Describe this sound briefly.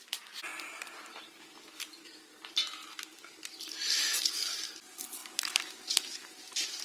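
Kitchen things being handled: scattered light clicks and taps.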